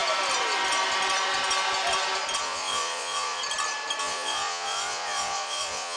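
Hockey arena noise just after a goal: crowd noise with several steady ringing tones held over it, strongest at first and fading through the second half.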